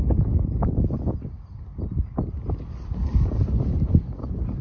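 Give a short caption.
Dog-training whistle blown in short, shrill blasts to signal a retriever running a land blind.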